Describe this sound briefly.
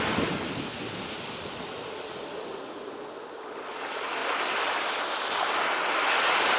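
Small waves breaking on a sandy beach and washing up the shore.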